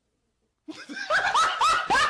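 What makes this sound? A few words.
laughter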